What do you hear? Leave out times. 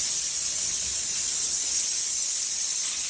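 Steady hiss of a hose-fed handheld disinfectant spray gun misting a treatment solution.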